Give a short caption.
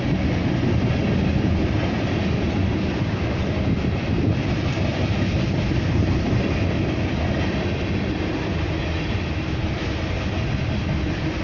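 BNSF manifest freight train's tank cars rolling past close by: a steady, loud rumble of steel wheels on rail.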